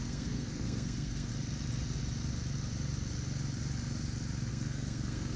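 Gas-powered snowblower engine running steadily under load.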